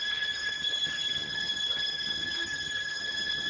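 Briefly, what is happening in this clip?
A steady high-pitched whine held at one pitch with overtones, unchanging throughout, with faint soft ticks and rustles beneath.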